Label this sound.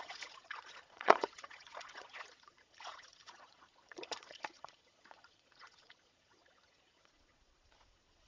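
water splashing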